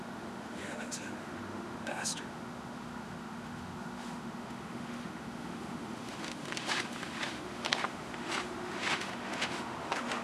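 Footsteps on pavement, a quick run of sharp steps starting about six and a half seconds in, over a steady electrical hum.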